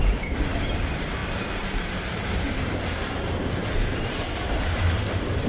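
Freight wagons and a MaK diesel shunting locomotive rolling slowly along marshalling-yard tracks, making a steady low rumble of wheels on rail with a few faint, brief squeals.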